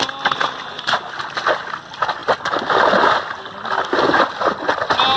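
Bare feet splashing and squelching through shallow water and soft mud in a flooded grassy field, in irregular steps, with one louder slosh about halfway through. A short pitched sound is heard near the end.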